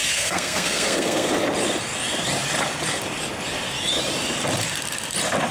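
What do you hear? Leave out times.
Radio-controlled monster trucks racing on concrete: motors and tyres running steadily, with a few sharp knocks as the trucks hit and land off the wooden ramps.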